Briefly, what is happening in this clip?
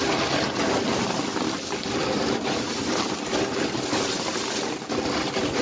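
Gloved hands tossing and stirring baked, sugar-coated popcorn in a plastic tub.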